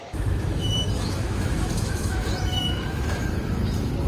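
Outdoor ambience: a steady low rumble with a bird's short, high chirps, heard twice.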